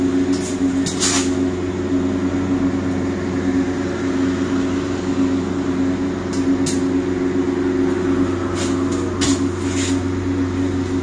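Steady low hum of the Volvo 7900 Hybrid bus's onboard machinery heard inside the passenger cabin, several constant tones that never change pitch, with a few light clicks scattered through.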